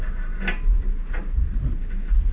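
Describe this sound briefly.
A few faint metallic ticks and scrapes of an 18 mm wideband O2 sensor being threaded into a freshly drilled and tapped bung on a motorcycle exhaust header.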